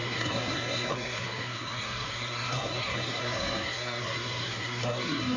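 Electric hand mixer running steadily, its twin beaters whirring through a thin homemade ice cream base in a stainless steel bowl; a steady motor hum with a high whine.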